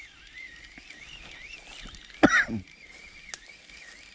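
A man's short cough, or a cough-like grunt, about two and a half seconds in, over faint outdoor background. A single sharp click follows about a second later.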